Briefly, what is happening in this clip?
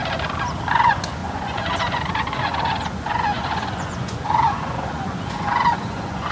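A flock of sandhill cranes calling.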